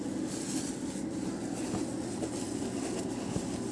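Clear plastic bag wrapped around a sneaker crinkling as the shoe is pushed and worked by hand onto a padded press cushion, over a steady low hum.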